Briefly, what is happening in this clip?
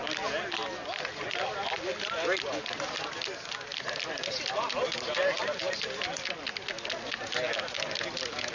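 Indistinct talk from a sports team's huddle: several voices talking quietly, too muffled to make out, with many short sharp clicks scattered through it.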